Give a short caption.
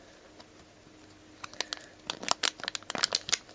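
Scissors snipping into a foil powder sachet.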